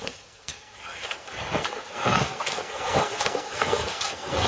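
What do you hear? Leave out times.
Traxxas Summit RC monster truck driving through a creek: its electric motor and drivetrain whining, rising and falling in pitch with the throttle, over water churned and splashed by the tyres.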